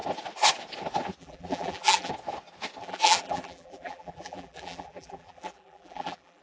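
Footsteps on snow-dusted foam insulated-concrete-form blocks, with three heavier steps about a second and a half apart and smaller scuffs and knocks between them.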